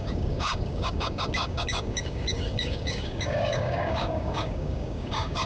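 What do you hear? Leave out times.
Animal calls.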